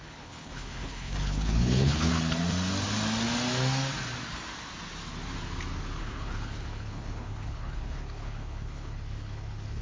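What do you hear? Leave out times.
Van engine revving up.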